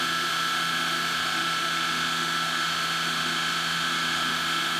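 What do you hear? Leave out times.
Citizen Cincom L32 sliding-head CNC lathe running.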